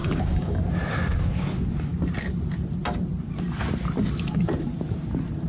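A hooked redfish splashing and thrashing at the surface beside a boat as it is led in and grabbed by hand, with a few short knocks and splashes and a steady low rumble throughout.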